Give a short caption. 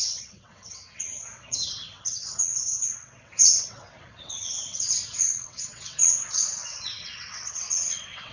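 Small birds chirping.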